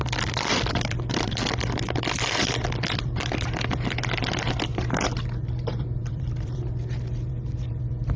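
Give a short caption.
Cellophane wrappers of trading-card cello packs being torn open and crinkled by hand.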